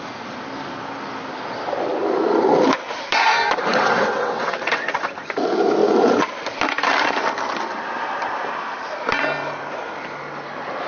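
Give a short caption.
Skateboard wheels rolling on concrete paving, broken again and again by sharp clacks and slaps of the board: pops, hits on a metal stair handrail and landings.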